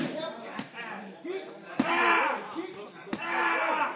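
Muay Thai strikes landing with sharp smacks, four in all, the loudest about halfway through. Right after each of the last two, a voice calls out in a long held shout.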